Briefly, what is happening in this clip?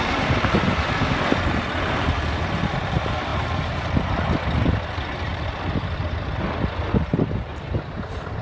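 Scania tractor unit's diesel engine running as the truck drives slowly past at close range, growing louder as it comes alongside and easing off as it moves away.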